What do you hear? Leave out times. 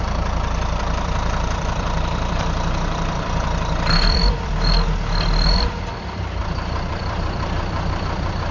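Deutz DX tractor's air-cooled diesel engine running hard under load as the front loader works against a tree stump.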